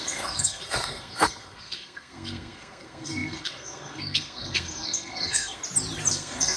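Birds chirping outdoors: many quick, high calls that each sweep downward in pitch, coming in clusters, with a few soft clicks.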